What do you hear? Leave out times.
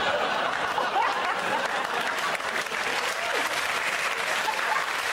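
Studio audience applauding steadily, with some laughter mixed in.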